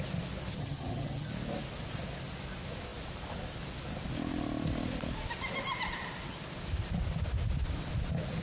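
A lioness growling low at approaching spotted hyenas, loudest in a run of rough growls in the last two seconds. A short call of several quick higher notes comes in the middle.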